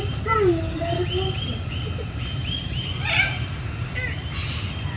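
Birds calling in the background: runs of short, rapidly repeated high chirps, with a few lower sliding calls, over a steady low rumble.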